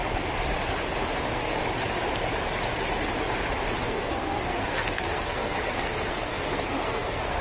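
Steady rushing of a shallow river flowing fast over riffles.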